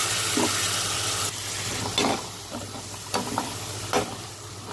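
Onion-tomato masala sizzling in a pan while a spatula stirs in yogurt, scraping and knocking against the pan several times. The sizzle drops off about one and a half seconds in.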